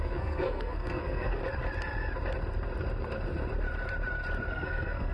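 Dirt late model race car's engine running steadily off the throttle while the car slows from about 45 to 30 mph, heard from inside the cockpit.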